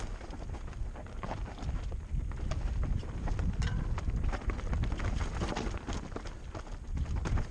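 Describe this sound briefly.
Mountain bike descending a rocky trail of loose limestone: tyres crunching and knocking over stones in a dense, uneven clatter, with the bike rattling over the bumps. Wind rumbles on the camera microphone, louder at speed.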